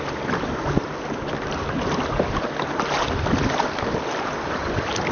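Water rushing and splashing along a sailboat's hull as it sails, with wind buffeting the microphone. A short rising squeak comes near the end.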